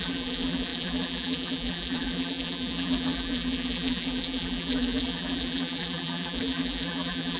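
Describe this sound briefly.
Steady hiss of an air-powered paint spray gun over the steady hum of a paint spray booth's ventilation.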